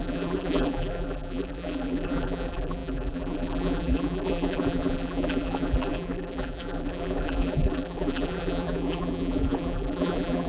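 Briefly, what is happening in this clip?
Mountain bike rolling along a dirt forest trail: a steady hum from the moving bike.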